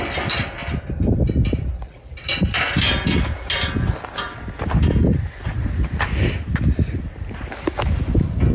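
Footsteps crunching and scuffing on dry, cloddy dirt, with irregular knocks and the rustle of a hand-held camera being carried.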